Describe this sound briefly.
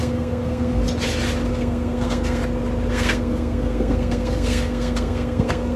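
Large paper pattern sample sheets being shifted and slid over a cutting mat: several soft paper swishes and rustles, over a faint steady hum.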